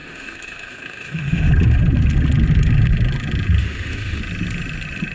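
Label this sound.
scuba bubbles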